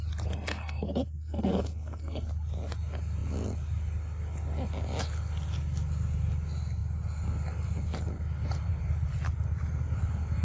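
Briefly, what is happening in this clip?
A steady low rumble runs throughout, with small irregular clicks and wet sucking sounds from a long-tailed macaque sucking fruit juice from a carton held to its mouth.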